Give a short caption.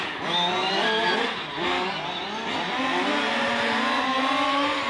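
Engines of small race cars revving up and down as they lap a circuit.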